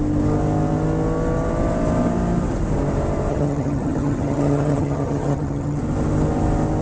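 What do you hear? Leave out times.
1967 Porsche 911S's air-cooled 2.0-litre flat-six engine, heard from inside the car, accelerating hard at the race restart after a safety car.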